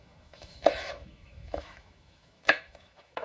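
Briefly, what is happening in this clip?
Kitchen knife cutting green chillies on a wooden cutting board: about seven separate cuts at an uneven pace, each a sharp tap of the blade on the board.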